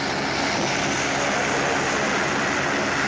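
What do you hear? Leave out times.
Agusta A109 twin-turbine helicopter running on the ground with its main rotor turning, a loud, steady sound of engines and rotor before lift-off.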